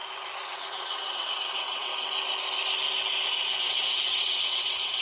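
HO scale freight cars rolling past on model track: a steady rattling clatter of small wheels over the rails, getting louder about halfway through.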